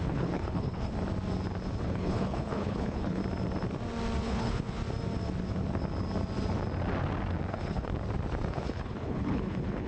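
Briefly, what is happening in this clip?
DJI Phantom quadcopter's motors and propellers buzzing, heard close up from the camera slung beneath it. The whine shifts in pitch as the drone manoeuvres, over a steady rush of air.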